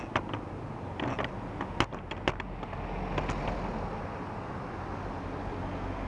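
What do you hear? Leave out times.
City road traffic.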